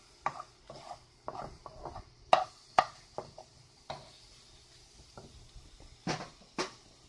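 Spatula scraping and knocking against a cast-iron skillet as chunks of chicken, peppers and onions are stirred and turned, in irregular strikes with the sharpest two about two and a half and three seconds in. A faint steady sizzle of the frying food runs underneath.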